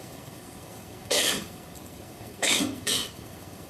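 A man coughing three times: one cough, then a quick double cough about a second and a half later.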